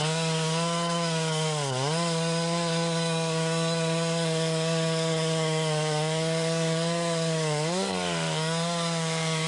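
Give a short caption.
Two-stroke chainsaw cutting into the base of a standing tree at full throttle, its pitch dipping and recovering as the chain bogs in the wood.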